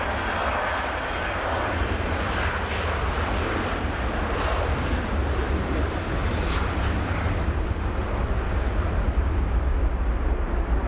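Boeing 737-300's CFM56-3 turbofan engines at takeoff thrust: a steady, loud jet roar with a deep rumble, growing a little louder toward the end as the airliner accelerates down the runway and lifts off.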